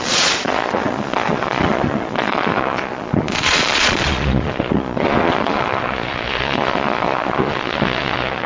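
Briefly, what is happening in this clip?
Consumer fireworks going off around a residential street: an unbroken series of bangs and crackling bursts.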